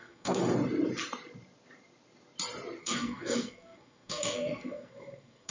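A handful of faint, scattered clicks of a computer mouse over near silence, about six in all, a second or so apart.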